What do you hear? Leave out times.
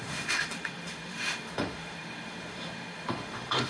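Handling noise of a welded steel seat pan being carried and lowered onto a motorcycle frame.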